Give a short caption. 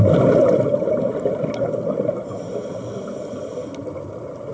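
Scuba breathing recorded underwater: loud gushes of exhaled bubbles from a regulator at intervals.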